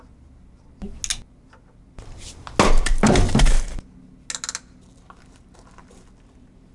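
A sudden crash of something breaking, about three seconds in, with a spill of clinks and clatter lasting about a second. A shorter sharp sound comes about a second in, and a brief clink comes about four and a half seconds in.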